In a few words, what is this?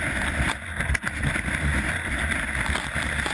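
wind and skis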